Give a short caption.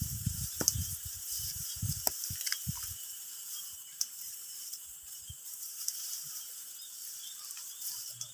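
Scissors snipping hill-rice stalks.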